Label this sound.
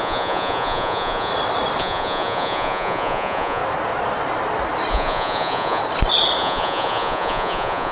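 bird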